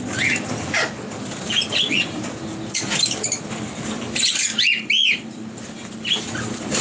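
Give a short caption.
Several lovebirds in an aviary making short, sharp chirps again and again, with wings flapping as they fly off the perch.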